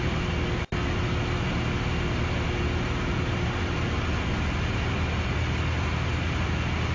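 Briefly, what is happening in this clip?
Steady drone of a Piper Arrow's single piston engine and propeller in cruise, heard inside the cockpit.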